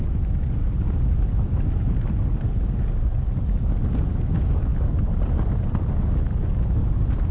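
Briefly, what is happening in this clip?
Steady low rumble of wind buffeting a roof-mounted camera's microphone on a moving vehicle, mixed with road and tyre noise.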